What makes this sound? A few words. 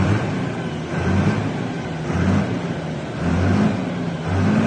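tractor engine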